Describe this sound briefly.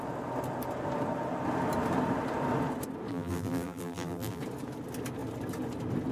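In-cabin sound of a Toyota GR Yaris rally car's turbocharged three-cylinder engine pulling hard at speed, with loud tyre and road noise and many sharp clicks and rattles.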